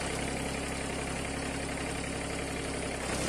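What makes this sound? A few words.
tractor engine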